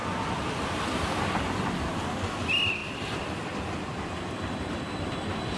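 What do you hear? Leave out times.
Light-rail tram running along the street and into a station over steady road-traffic noise.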